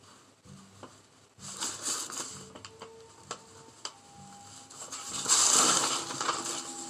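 Gritty scraping and rustling of a fine tool working loose sand on a sand painting, with small clicks and a louder rasping stretch about five seconds in.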